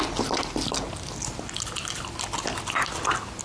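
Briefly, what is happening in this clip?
A dog chewing pieces of stir-fried meat: many short, irregular clicks and crunches of its jaws and teeth.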